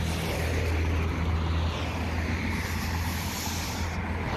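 Road traffic noise: a vehicle passing on the road beside the sidewalk, a steady low rumble with a swelling hiss. A single sharp knock near the end.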